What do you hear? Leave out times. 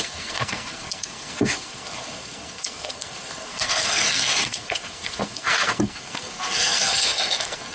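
A metal pen scratching lines along a steel ruler on kraft pattern paper, with paper rustling and short taps and clicks as the ruler is set down and shifted.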